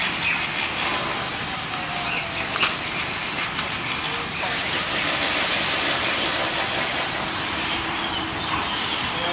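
Outdoor ambience: a steady background hum with scattered short bird chirps and a single sharp click about two and a half seconds in.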